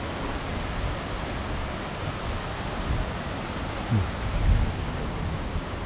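Fountain water splashing and falling in a steady, even rush, with a couple of low bumps a little past halfway.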